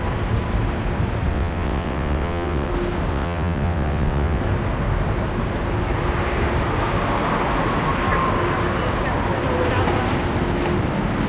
Walking in New York City (Lexington Ave)
Walking down Lexington Avenue, NYC. Sound of traffic, sirens, people walking and pushing suitcases.
Avenue, Cars, City, Field-recording, Lexington, Manhattan, New, NYC, Sirens, Street, suitcases, Traffic, Urban, York